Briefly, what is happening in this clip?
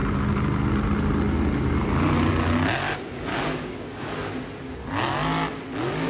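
Monster truck's supercharged V8 running loud, its revs rising and falling as the truck drives and spins in the dirt, echoing around an indoor arena.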